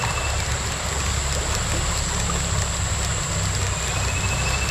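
Low, fluttering rumble of wind on the microphone over the steady rush of a shallow river.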